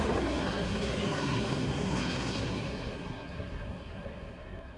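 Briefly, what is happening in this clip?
Mohawk, Adirondack & Northern diesel locomotive 2455 and its freight cars passing close by: the engine rumbles and the wheels run on the rails.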